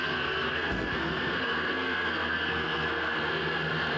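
Small electric quadcopter's motors and propellers running steadily while it hovers, heard close up from a camera mounted on the craft itself.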